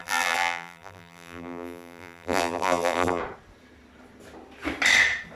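Kitchen cutlery drawer pulled open with a rattle of metal utensils, then pushed shut about two seconds later. Just before, a glass pot lid is set down on the worktop with a short clatter.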